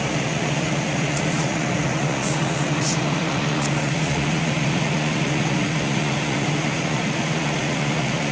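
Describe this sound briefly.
Desktop computer running as it boots: a steady fan whir and low hum.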